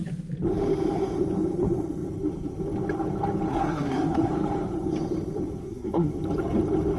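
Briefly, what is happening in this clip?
Scuba divers breathing underwater through their regulators, exhaled air bubbling up in a few short bursts over a steady low hum.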